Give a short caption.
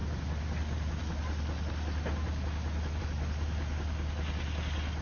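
Fired-up Case steam traction engine standing still, a steady high steam hiss over a constant low rumble.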